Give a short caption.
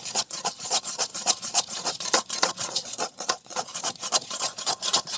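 Metal spatula scraping and stirring ant eggs around a metal wok in quick, repeated rasping strokes.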